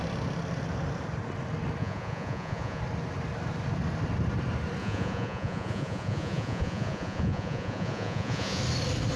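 Busy city street traffic: cars and motorcycles running and passing close by, a continuous rumble with a faint steady tone underneath and a brief hiss about eight and a half seconds in.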